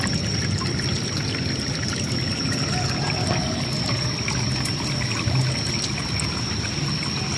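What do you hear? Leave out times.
Water running and trickling steadily into an outdoor cement fish pond as it is topped up. A thin, steady high-pitched tone runs along with it.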